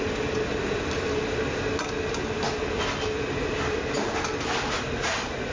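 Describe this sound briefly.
Steady hum of commercial kitchen equipment with a constant tone running under it. Scattered light clinks of a metal ladle against ceramic plates and a steel tray come through the hum.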